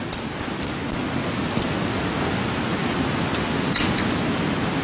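Whiteboard marker squeaking against the board in a series of short, high strokes as words are written, with a sharp tap about four seconds in.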